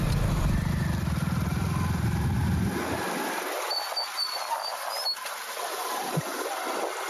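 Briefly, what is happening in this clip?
Motorcycles running along a bumpy dirt track, heard from a following bike, their engines a steady low drone under loud rushing noise.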